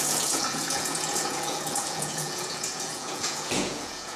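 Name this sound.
shower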